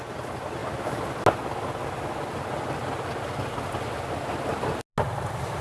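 Steady low hum with a hiss over it, and one sharp click about a second in; the sound cuts out for an instant near the end.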